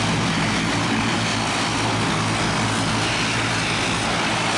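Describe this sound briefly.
ATR 72 twin-turboprop freighter taxiing at close range, its engines and propellers running in a steady drone with a whine on top.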